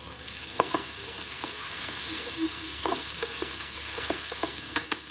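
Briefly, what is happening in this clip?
Silkworms dry-frying in a non-stick pan with a steady high sizzle, stirred with tongs that knock and scrape against the pan every so often.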